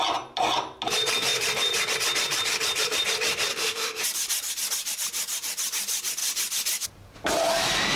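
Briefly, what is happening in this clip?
Steel hand files rasping over a steel open-end wrench held in a vise, in repeated back-and-forth strokes across several short takes.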